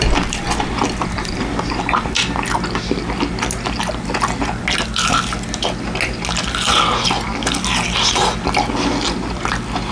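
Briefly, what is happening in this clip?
A person biting into and chewing a deep-fried chicken leg: crunching of the fried breading and wet chewing, heard as many short, irregular crackles and clicks.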